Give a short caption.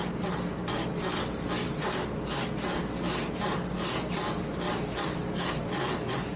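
Hands rubbing oiled skin in quick massage strokes on a thigh.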